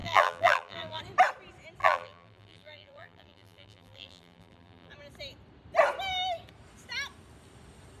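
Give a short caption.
A dog barking.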